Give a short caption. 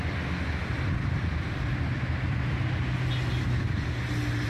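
Steady outdoor ambience: a low rumble and faint hum of distant city traffic under a light hiss.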